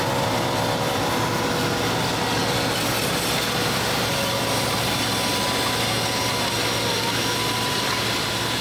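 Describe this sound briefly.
Fendt 939 Vario tractor's six-cylinder diesel engine running steadily under load while pulling a planter.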